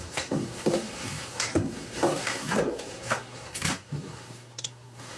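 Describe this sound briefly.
Repeated thuds and knocks of a body banging against a bathtub and a bathroom floor while someone thrashes about.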